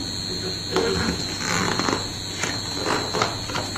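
A picture-book page being handled and turned, heard as a few soft paper rustles and taps. A faint steady high-pitched whine runs underneath throughout.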